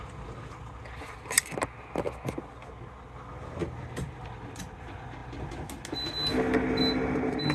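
Electric heat press clamping down at 385°F: a few handling clicks, then a steady motor hum for about a second and a half under a run of short high beeps, about two a second.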